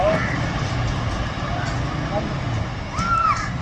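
Station platform ambience: a steady low rumble from the departing passenger train, faint voices of people, and a crow cawing twice near the end.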